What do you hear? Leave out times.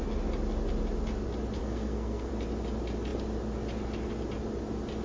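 Paintbrush tapping paint onto a canvas.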